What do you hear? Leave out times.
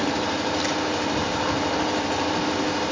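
Steady mechanical hum of a running motor, holding one constant pitch throughout.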